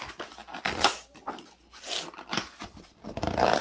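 Stiff pages of a hardcover picture book being turned by hand: several paper swishes and rustles, the loudest near the end as a page is laid flat.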